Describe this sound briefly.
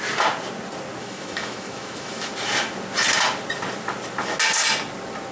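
Steel square-tubing leg knocking and scraping against the welded steel frame of an anvil stand as it is set in place.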